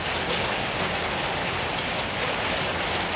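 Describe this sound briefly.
Steady rain falling: a dense, even hiss full of small drop patters, growing slowly a little louder.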